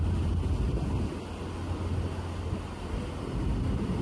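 Steady wind noise and a low rumble on the open upper deck of a ferry under way, easing a little about a second in.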